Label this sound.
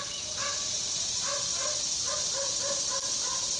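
bird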